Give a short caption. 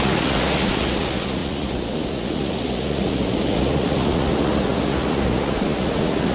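Atlantic Ocean surf breaking on a sandy beach.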